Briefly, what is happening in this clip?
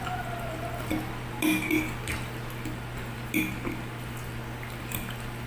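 A metal fork clinking against a glass bowl while tossing a salad of moist cooked greens. There are a handful of sharp, short-ringing clinks.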